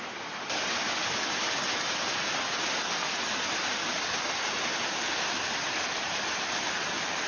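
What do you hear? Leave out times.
Waterfall rushing: a steady hiss of falling water.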